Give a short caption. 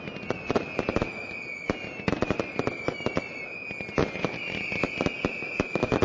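Dense barrage of aerial firework bursts and crackle, the finale of a display.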